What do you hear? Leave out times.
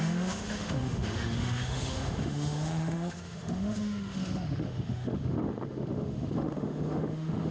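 Two cars launching from a standing start in a drag race, engines revving hard up through the gears.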